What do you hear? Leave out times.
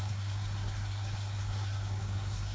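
Cessna 182's six-cylinder piston engine and propeller idling after the pre-takeoff run-up, heard from inside the cockpit as a steady, loud low drone.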